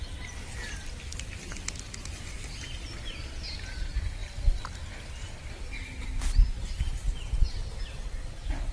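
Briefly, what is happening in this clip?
Rural outdoor ambience: birds chirping now and then over a steady low rumble of wind on the microphone, with a few sharp clicks and rustles.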